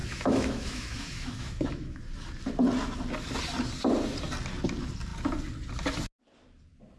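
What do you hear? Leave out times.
Thin wooden rolling pins knocking and rolling on wooden boards as tiri bread dough is rolled out: a run of irregular clicks and knocks over a steady low hum.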